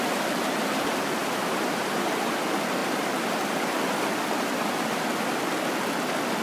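A fast hill river rushing over rocks: a steady, even rush of water that does not change.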